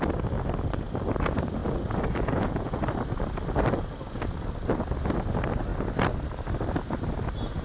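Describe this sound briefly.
Wind buffeting the microphone while moving along a road, over the running of motor vehicles in traffic.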